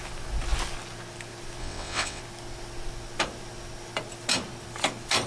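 Scattered sharp clicks and knocks, about seven, the two loudest near the end, as a Haul-Master 3500 lb electric A-frame trailer jack is handled and set down through its mounting hole in the trailer tongue.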